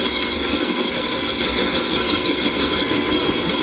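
Harbor Freight 7x10 mini lathe running at slow speed, its motor and gear train giving a steady hum with a high whine. A faint rapid ticking joins about halfway through.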